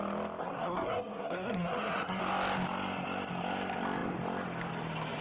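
Small engines of a mini quad and a go-kart running steadily as they drive close past, with a wobbling, buzzing engine note.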